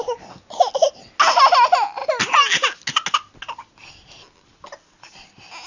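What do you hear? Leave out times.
A baby babbling and laughing in repeated short, high-pitched vocal bursts.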